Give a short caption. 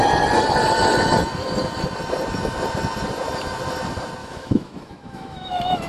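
OSET 24R electric trials bike's motor whining as it pulls away.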